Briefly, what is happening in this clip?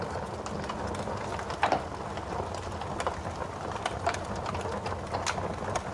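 Fire burning with a steady soft rush and scattered small crackles and pops.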